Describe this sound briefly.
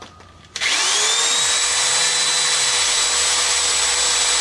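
Electric power drill drilling holes in an aluminium drink can.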